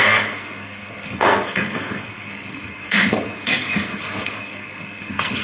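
Cookware knocks and clinks as a wooden spoon stirs curry in a steel pot and the pot's glass lid is handled. There are about four sharp knocks, each ringing briefly, the loudest right at the start, with a few faint taps after.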